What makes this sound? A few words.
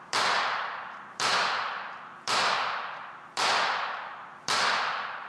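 medicine ball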